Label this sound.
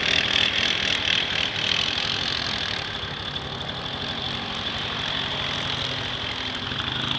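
ATV engine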